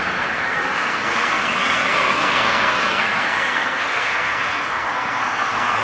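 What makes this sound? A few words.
airplane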